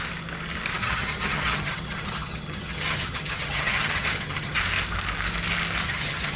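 Clear plastic wrapping crinkling and rustling as it is pulled off a riflescope, coming and going irregularly, over a low steady hum.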